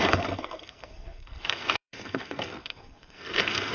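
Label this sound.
concrete mixer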